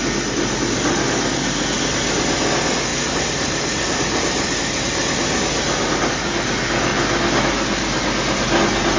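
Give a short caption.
Copper wire granulator running: a steady mechanical drone with hiss from its motor and cutting chamber as chopped copper granules feed onto the separator tray.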